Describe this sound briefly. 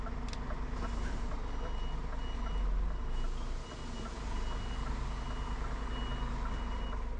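Reversing alarm of a Scania articulated lorry beeping in a steady, even rhythm as the lorry backs its trailer, over the low rumble of its diesel engine.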